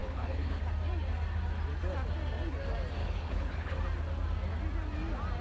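Low, steady engine noise of vehicles going past, with many people talking at once over it.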